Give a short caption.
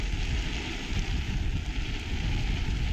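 Wind buffeting the action-camera microphone with a steady rumble, over the hiss of drift-trike wheels with hard plastic sleeves rolling and sliding on asphalt at speed.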